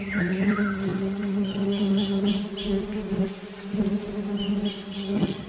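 Wasps buzzing in a steady low drone around their paper nest, stirred up by an Oriental honey buzzard tearing into it. Small birds chirp over it in short runs of high notes.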